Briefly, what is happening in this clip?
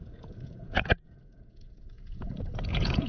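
Sea water splashing and gurgling, broken by several sharp knocks or splashes.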